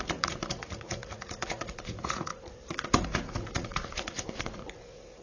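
Glue-based slime being stirred in a container until it firms up: a fast, irregular run of small sticky clicks and taps that stops about four and a half seconds in.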